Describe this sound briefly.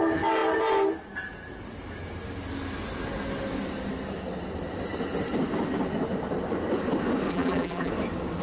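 A Metra commuter train's diesel locomotive and bilevel cars pass at speed, with a train horn and a bell ringing in a steady beat.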